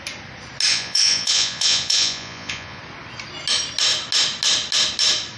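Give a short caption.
Hammer tapping the rear crankshaft oil seal of a Mahindra Scorpio mHawk engine into its housing at the flywheel end, metal on metal.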